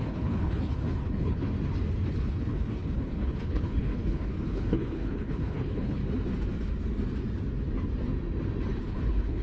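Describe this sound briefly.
Norfolk Southern mixed freight train's tank cars and hoppers rolling past close by: a steady, loud rumble with the clickety-clack of steel wheels over the rail joints.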